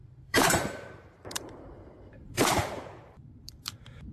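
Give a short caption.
Small metallic clicks and rattles of .38 Special cartridges being loaded into the cylinder of a Rossi Model 68 snub-nosed revolver.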